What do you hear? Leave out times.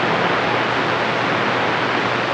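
CB radio receiver putting out steady static hiss on an open channel, with no station coming through and a faint low hum underneath.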